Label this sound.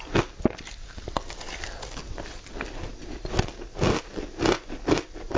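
ice chewing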